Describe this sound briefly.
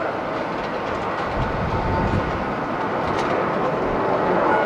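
Airbus A350's Rolls-Royce Trent XWB jet engines at takeoff thrust: a steady roar with a faint whine as the airliner rolls down the runway and climbs away.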